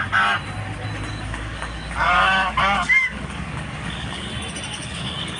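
Domestic geese honking in short loud calls: a quick run of honks at the start and two more about two seconds in, over a steady low background din.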